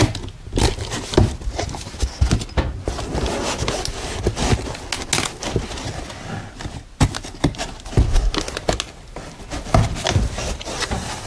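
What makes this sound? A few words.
handling noise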